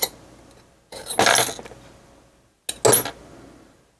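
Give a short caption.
Small metal clicks and clinks of steel tweezers taking pins and springs out of an American 1100 padlock core.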